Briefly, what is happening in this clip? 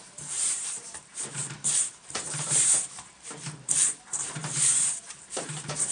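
Dough being kneaded by hand in an enamel bowl.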